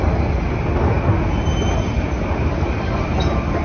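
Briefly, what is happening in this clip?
Steady low rumble and clatter of a train at the railway station.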